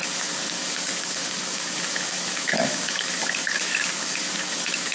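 Mixing stick scraping and tapping around the inside of a small cup as two-part urethane casting resin is stirred, making a scatter of light, irregular clicks over a faint steady hiss.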